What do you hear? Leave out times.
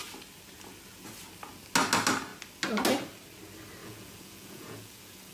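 Spatula stirring and scraping dry-fried chicken in a nonstick frying pan over a low flame, with a light sizzle underneath.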